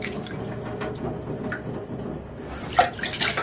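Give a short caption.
Water splashing and dripping as a whetstone in its holder is wetted by hand from a water tray.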